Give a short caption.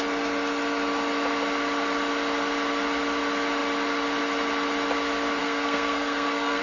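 Steady electrical hum, several held tones over a faint hiss, unchanging throughout.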